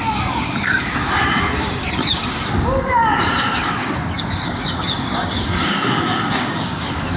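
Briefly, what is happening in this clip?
Rose-ringed parakeets calling: harsh screeches among quick, high chirps.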